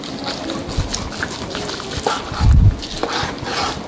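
A long knife slicing through smoked beef shoulder clod on a wooden cutting board, with faint scraping and a few soft thuds on the board, the loudest just under three seconds in.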